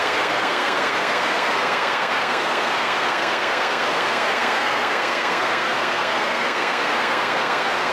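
Steady hiss of static from a CB radio receiver, with no station coming through.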